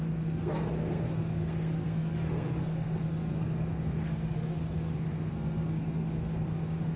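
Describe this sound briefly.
A steady low hum holding one pitch throughout, like an idling engine.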